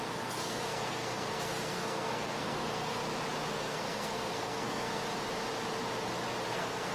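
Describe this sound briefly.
Factory machinery running.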